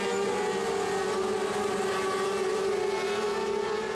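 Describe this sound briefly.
Several small winged dirt-track sprint cars' engines running together at a steady, high pitch, their notes drifting slightly up and down as they circle the oval.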